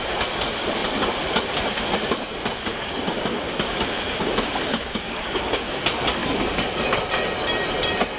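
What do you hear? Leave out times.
Wooden heritage railway carriage rolling along the track: a steady rumble of the running gear with a clickety-clack of wheels over the rail joints.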